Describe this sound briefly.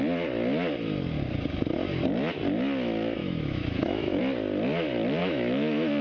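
Yamaha YZ250F four-stroke single-cylinder dirt bike engine revving up and down while being ridden.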